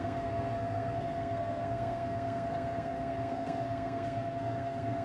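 Steady, even hum with one constant mid-pitched tone over a low rumble and hiss.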